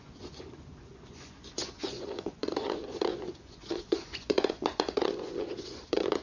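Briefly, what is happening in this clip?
Kittens playing with a toy ball on a wood-laminate floor: irregular light taps, clicks and scuffs from paws and the ball on the floor.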